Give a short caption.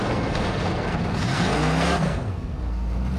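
Tuff truck's V8 engine heard from inside the cab, revving up and down over and over as the throttle is worked on a rough dirt course.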